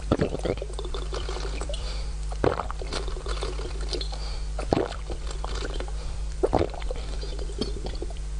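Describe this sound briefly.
A person drinking a homemade drink from a glass bottle in close-miked ASMR.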